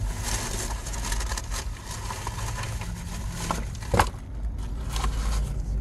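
Rustling and scraping as a packet of blackout curtains is handled close to the microphone, with one sharp click about three and a half seconds in, over a steady low hum.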